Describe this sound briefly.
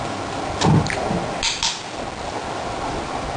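A Border Collie puppy's paws and a plastic box scraping and knocking on a wooden floor as the puppy steps about in the box.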